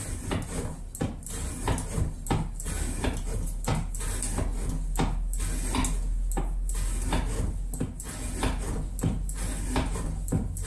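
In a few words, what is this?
clicking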